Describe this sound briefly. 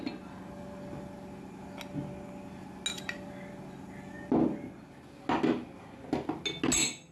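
A metal spoon clinking and tapping against a stainless steel pressure-cooker pot and small spice bowls as spices are added over chicken: about fifteen sharp, irregular clinks.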